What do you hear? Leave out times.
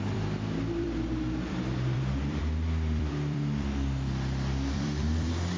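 Turbocharged Honda H23A1 2.3-litre four-cylinder, with a T3 Super 60 turbo at about 6 psi, making a wide-open-throttle pull on a chassis dyno.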